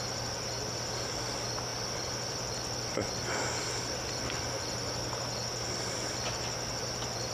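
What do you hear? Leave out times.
Steady night chorus of crickets, a continuous high trill with a faint even pulsing, over a low steady hum.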